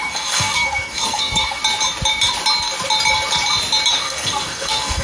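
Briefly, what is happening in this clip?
A herd of goats walking over dry fallen leaves: many hooves and steps crackling the leaves, with the goats' bells ringing steadily throughout.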